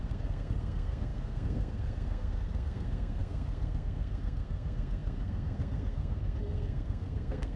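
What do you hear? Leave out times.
2022 Indian Springfield Dark Horse's Thunderstroke 116 V-twin running steadily at low road speed, heard from the rider's seat.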